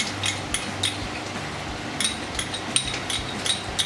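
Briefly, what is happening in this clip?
Hot oil in a frying pan crackling and popping with many sharp, irregular pops as sauce is poured onto frying capsicum.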